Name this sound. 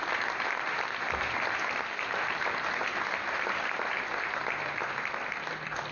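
crowd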